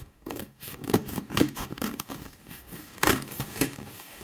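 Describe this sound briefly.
Cardboard shipping box being torn open by hand: a run of irregular tearing and crinkling noises as the tape and flaps give.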